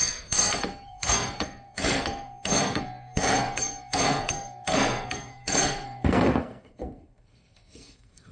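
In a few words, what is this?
hammer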